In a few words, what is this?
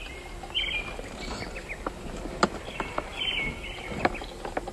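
bird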